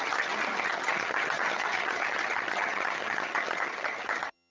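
Audience applauding, many hands clapping together, cut off suddenly near the end.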